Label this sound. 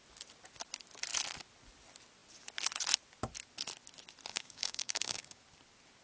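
card wrapper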